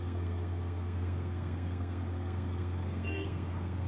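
A steady low hum under a faint even hiss, with a brief faint high tone a little after three seconds in.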